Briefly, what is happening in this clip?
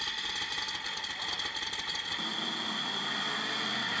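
Historic Surtees Formula 1 car's engine running at low revs as the car rolls slowly down the pit lane, growing louder as it nears.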